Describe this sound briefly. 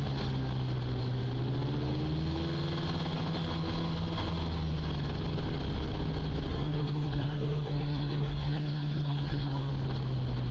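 Snowmobile engine running at trail speed close to the microphone.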